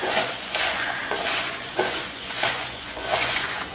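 A hand mixing dry bread powder, rice flour and chopped herbs in a stainless steel bowl, fingers rubbing and scraping through the crumbly mix. It makes soft rustling strokes, about three a second.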